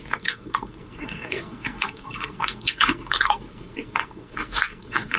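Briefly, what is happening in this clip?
Close-miked chewing of soft food: irregular wet mouth smacks and clicks.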